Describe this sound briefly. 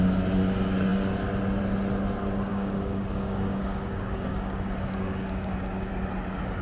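Road traffic.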